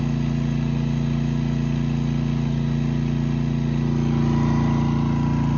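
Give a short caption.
Portable generator's Briggs & Stratton engine running steadily at its governed speed, the speed that sets the output frequency near 60 hertz.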